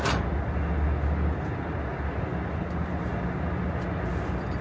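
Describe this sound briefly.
KTX high-speed train running, heard from inside the passenger car: a steady low rumble.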